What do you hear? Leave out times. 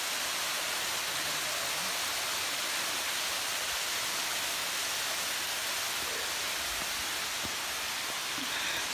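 Small woodland cascades of a mountain stream spilling over mossy rocks into a pool, a steady rush of falling water.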